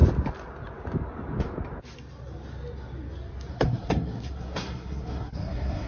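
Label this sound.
remote controller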